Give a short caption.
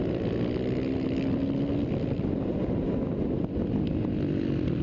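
On-board sound of a Yamaha YZF 450's single-cylinder four-stroke engine under hard riding, revving up in repeated rising sweeps that drop back at each gear change or as the throttle closes for a corner.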